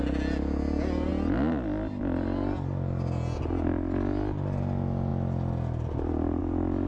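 Suzuki DRZ400SM supermoto's single-cylinder four-stroke engine under throttle during a wheelie, its revs rising and falling sharply about one and a half seconds in and changing several more times, with wind rushing over the helmet camera.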